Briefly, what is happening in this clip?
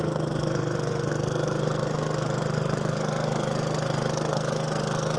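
Small motorboat's engine running steadily under way, with a slight waver in pitch.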